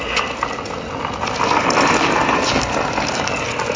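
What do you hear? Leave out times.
Toy bubble lawn mower being pushed across concrete, making a steady mechanical running noise from its plastic wheels and its bubble-making mechanism.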